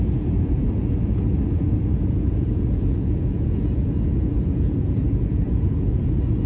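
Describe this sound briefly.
Airbus A320's CFM56 turbofan engines and airflow, heard from inside the cabin during the landing approach, as a steady deep rumble with a faint steady whine above it.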